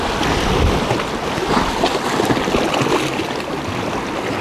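Sea surf washing and splashing over shoreline rocks: a steady rush of moving water.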